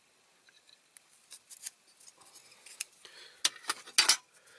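Small hard plastic and metal parts of a diecast model clicking and clinking as they are handled and worked apart, the clear plastic window unit being eased out of the body. The clicks grow more frequent from about three seconds in, loudest just after four seconds.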